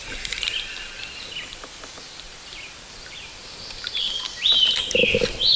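Songbirds singing: short whistled phrases with quick rising and falling notes, early on and again near the end. A few soft knocks about five seconds in, the loudest sound.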